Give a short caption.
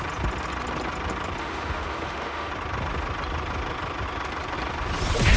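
Small electric motor of a toy tractor running with a steady whine, its tyres grinding over dirt and stones.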